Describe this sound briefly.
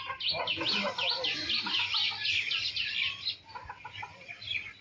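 Small birds chirping rapidly and continuously.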